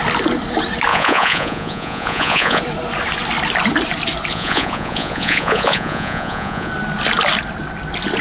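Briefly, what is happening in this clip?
A hooked bream splashing at the water's surface as it is reeled in, in a run of short, irregular splashes.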